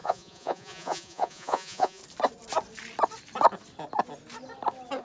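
Chicken clucking in a steady run of short calls, about four a second.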